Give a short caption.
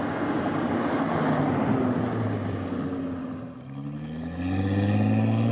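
2015 Jaguar XE S's supercharged 3.0-litre V6 at full throttle: two hard acceleration runs, the exhaust note climbing steadily in pitch and cutting off sharply at the top of each.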